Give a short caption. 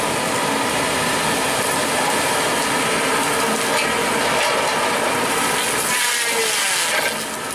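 Cat 522 tracked feller buncher running, its diesel engine and spinning disc-saw felling head giving a steady high whine.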